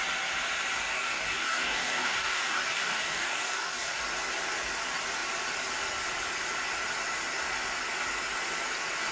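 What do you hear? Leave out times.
Steady hum and hiss of a Mazak CNC lathe with live tooling running a circle-milling program, with no cutting sounds heard.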